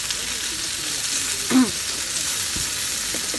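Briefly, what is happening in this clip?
Yakiniku meat sizzling steadily in a pan on a portable gas stove, with a few short knocks.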